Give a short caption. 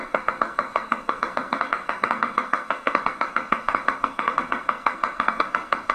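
EMG machine loudspeaker playing the needle-electrode signal from a voluntarily contracting tibialis anterior: a rapid, regular train of sharp pops.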